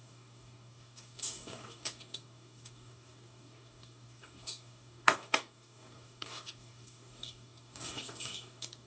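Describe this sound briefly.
Small metal parts clicking, knocking and scraping as they are handled and fitted together by hand: an aluminium box-section motor bracket and coupler being fitted onto a spindle block.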